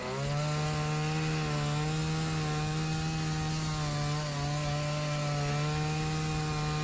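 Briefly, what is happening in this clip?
Small two-stroke carving chainsaw running at high revs as its chain cuts into a wood slab, carving detail into a relief tree.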